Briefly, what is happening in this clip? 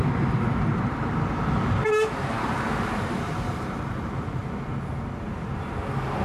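Steady road and engine rumble heard from inside a moving car in highway traffic.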